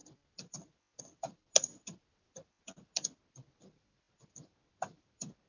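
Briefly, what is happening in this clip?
Computer keyboard being typed on.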